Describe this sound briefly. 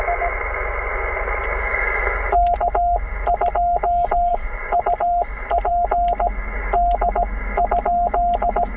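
Morse code on a Penntek TR45L CW transceiver.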